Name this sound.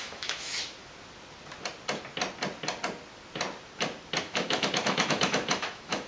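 servo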